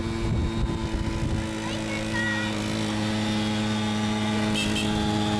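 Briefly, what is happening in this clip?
Wind buffeting the microphone.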